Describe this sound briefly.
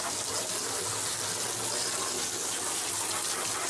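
Garden hose spray gun jetting water onto a plastic waste water container, rinsing off the Cif cream cleaner in a steady hiss and splash.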